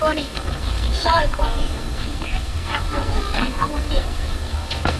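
Distant voices of players and spectators calling out in short bursts across a baseball field, with a few sharp knocks.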